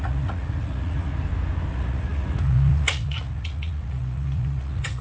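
A few light clicks and taps of hand tools and parts being handled, a quick cluster about two and a half seconds in and two more near the end, over a steady low hum.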